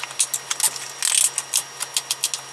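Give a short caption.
Chef's knife chopping bell and poblano peppers into strips on a wooden cutting board.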